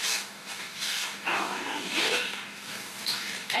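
Zipper on a baby bag's pocket being pulled, with rustling of the bag and its contents as the pocket is searched: a few short scraping strokes.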